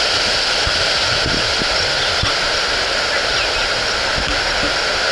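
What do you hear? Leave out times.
Steady, even hiss of open-meadow outdoor ambience, with a few faint taps.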